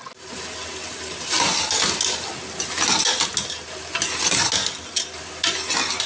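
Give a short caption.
A steel ladle stirring chickpeas in an aluminium pot, scraping and clinking against the metal in irregular bunches over a steady hiss from the cooking pot.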